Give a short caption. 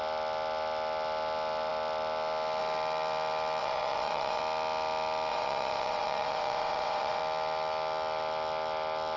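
Small portable electric air compressor running steadily, pumping up the air chamber of a PVC pneumatic spud gun: a loud, even hum with many overtones.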